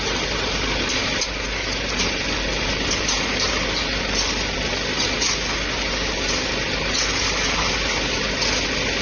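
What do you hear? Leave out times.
Concrete mixer truck running steadily as wet concrete is discharged down its chute, with scattered sharp clicks.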